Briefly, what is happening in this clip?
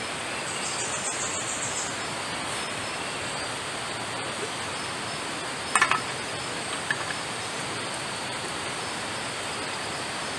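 Tropical forest ambience.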